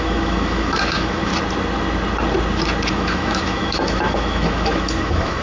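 Scattered light metallic clicks and taps, irregular and a second or so apart, as small metal parts of a Vevor drill bit sharpener are worked by hand to free a part that is catching on a small tab.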